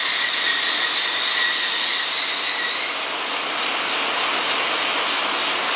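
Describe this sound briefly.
Blower-driven industrial air knife blowing a sheet of high-velocity air, a steady rushing hiss.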